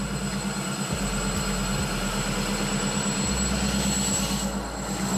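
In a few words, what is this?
diesel locomotive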